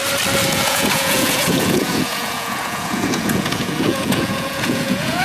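Electric radio-controlled speedboat running fast across open water, its brushless motor giving a steady whine that rises in pitch near the end as the throttle opens, with wind rumbling on the microphone.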